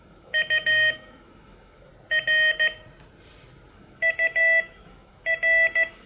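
Morse code beeps from a Morserino-32 Morse trainer's speaker: four short groups of dits and dahs with quiet gaps between them. The last two groups are a touch higher in pitch than the first two.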